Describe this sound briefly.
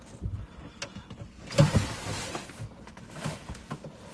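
Hand-worked plastic wiring harness connectors on a car's gateway computer module being wiggled loose.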